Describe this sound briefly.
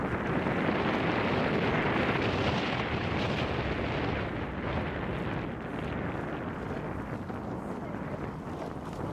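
Wind buffeting the microphone.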